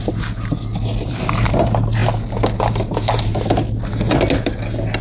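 Metal clicks and clanks of an enclosed cargo trailer's cam-bar door latch being handled and worked open, with a cluster of louder clanks about four and a half seconds in, over a steady low hum.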